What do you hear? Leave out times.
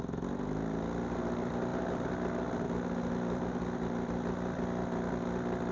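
72 hp McCulloch four-cylinder two-stroke drone engine on a gyrocopter, hand-propped.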